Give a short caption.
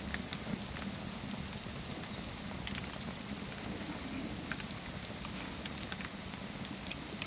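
Campfire of charred logs burning low to glowing embers, crackling.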